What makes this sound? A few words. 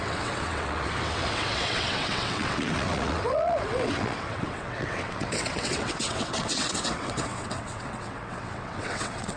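vehicle engine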